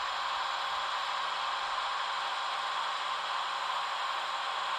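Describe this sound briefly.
Steady whirring hiss from a Roco H0 model EDK 750 railway crane as its upper body slews round, with a few soft low thumps.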